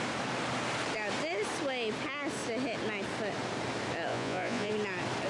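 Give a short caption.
Ocean surf breaking and washing up the sand in a steady, loud rush, with voices of other people in the background.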